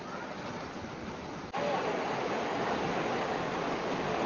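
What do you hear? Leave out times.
Steady rushing noise of sea surf breaking on the rocks below.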